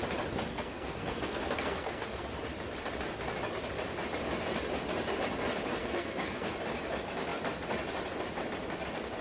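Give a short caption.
A long freight train's hopper cars rolling steadily past, their steel wheels clickety-clacking on the rails without a break.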